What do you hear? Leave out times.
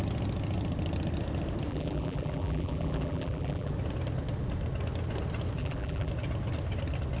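Motorcycle engine idling with a steady low rumble.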